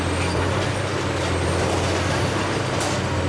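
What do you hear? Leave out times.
Diesel engines of Caterpillar hydraulic excavators running steadily on a demolition job.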